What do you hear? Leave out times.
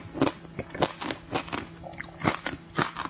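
Frozen passion fruit ice, with its seeds frozen in, being bitten and chewed.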